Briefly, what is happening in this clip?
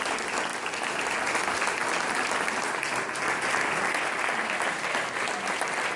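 Audience applauding, a dense, steady clapping that keeps up throughout.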